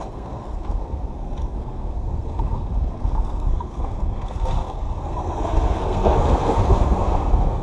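Sea waves washing against the rocks of a jetty, swelling into a louder surge of surf about five and a half seconds in, over a low rumble of wind on the microphone.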